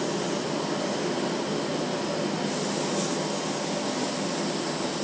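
Altendorf F5 edge banding machine running steadily as panels feed through it: a loud, even machine hum with a high hiss. The hiss grows a little brighter about two and a half seconds in.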